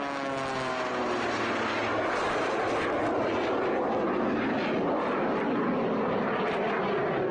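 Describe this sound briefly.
Propeller airplane flying past.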